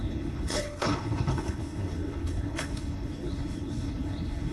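Distant crack of a .177 pre-charged pneumatic air rifle firing, followed about a third of a second later by a louder, sharper smack as the 20-grain slug strikes a drink can, then the can clattering as it falls and one last knock a little under two seconds later.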